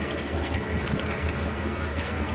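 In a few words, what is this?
vehicle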